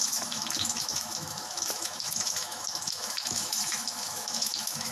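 Mustard seeds, cumin and dried red chillies sizzling in hot oil for a tempering. Many small crackles and pops come through a steady hiss as the mustard seeds splutter.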